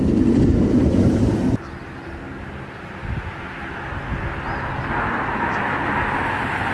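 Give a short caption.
Wind gusting on the microphone. After a cut, a steel hyper coaster train runs along its track.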